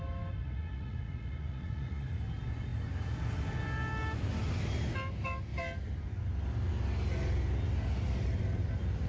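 A long column of touring motorcycles rumbling past at parade pace, with horns tooting over the engines. There is a held honk right at the start and longer tones about one and a half to three and a half seconds in. About four and a half seconds in comes a quick run of short beeps.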